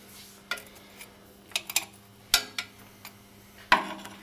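Irregular metal clicks and taps from a hand tool working the gearbox sump plug of a Moto Guzzi Centauro loose, about eight in all, the loudest near the middle and shortly before the end.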